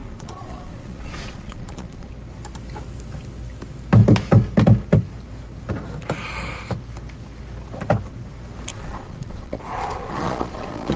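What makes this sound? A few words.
thumps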